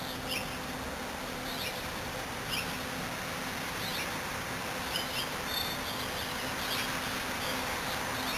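Small birds giving short, high chirps at irregular intervals, over a steady low hum and general outdoor background noise.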